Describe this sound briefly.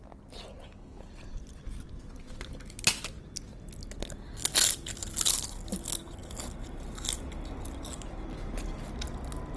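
Close-miked chewing and mouth sounds of rice and curry eaten by hand.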